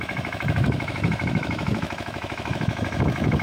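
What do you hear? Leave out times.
Mahindra 215 mini tractor's single-cylinder diesel engine running steadily under load while it pulls a rotavator through dry soil.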